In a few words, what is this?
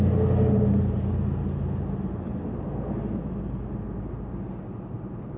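vehicle engine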